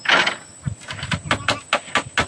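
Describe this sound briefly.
Hammer nailing boards on a wooden hut frame: a few scattered knocks and one louder knock.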